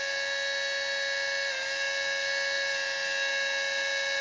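Small electric transfer pump running with a steady whine, pushing windshield washer fluid through a hose into a tractor tire, estimated at about 6 to 7 PSI. Its pitch dips briefly about one and a half seconds in.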